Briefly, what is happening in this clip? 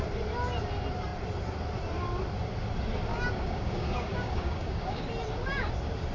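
Rubber-tyred Siemens Cityval metro train heard from inside the car as it pulls away and accelerates.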